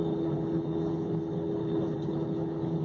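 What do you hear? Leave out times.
Airliner jet engines at taxi power, heard inside the cabin while the plane taxis after landing.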